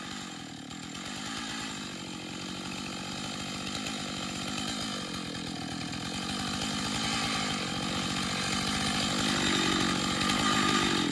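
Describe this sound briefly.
Chainsaw on an Alaskan chainsaw mill, running steadily under load as it rips lengthwise through a large log, slowly getting louder.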